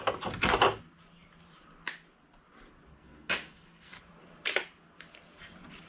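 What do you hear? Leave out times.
Irregular clicks, knocks and clatter of an Ethernet power switch's metal chassis and circuit board being handled and pulled apart by gloved hands, coming in clusters with quieter pauses between.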